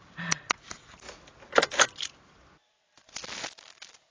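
Handling noise of a camera being pocketed and recording from inside a pocket: several sharp clicks and knocks, a brief drop to near silence a little before three seconds in, then a short burst of fabric rustling.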